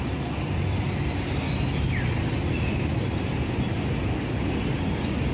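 Steady outdoor background noise, mostly a low rumble, with a few faint high chirps and a short click at the very start.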